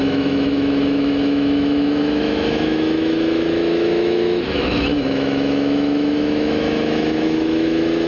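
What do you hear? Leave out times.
Porsche 917K race car's air-cooled flat-12 engine heard from on board, pulling hard through the gears.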